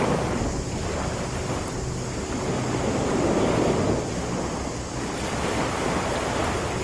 鹽寮漁港, Shoufeng Township - Small fishing port
Small fishing port, Sound of the waves, Very Hot weather
Zoom H2n MS+XY